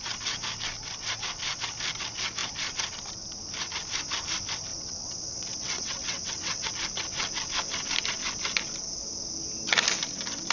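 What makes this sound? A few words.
saw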